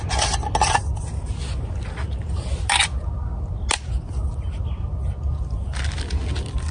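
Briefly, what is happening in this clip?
Intermittent scrapes, rustles and sharp clicks of objects being handled.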